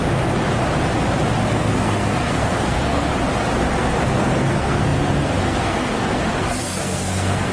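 Steady, loud hiss of heavy rain and wind, with a faint low hum underneath. A brighter, sharper hiss swells for about a second near the end.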